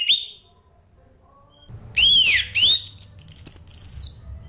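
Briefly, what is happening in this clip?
Orange-headed thrush singing loud, clear whistled phrases.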